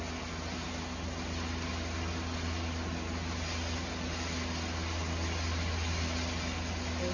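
Chicken strips frying gently in a non-stick pan on a gas stove: a steady, even hiss over a constant low hum.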